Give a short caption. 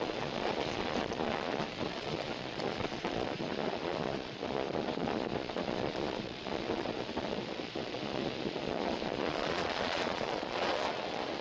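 Strong wind buffeting the microphone, with surf breaking in the background.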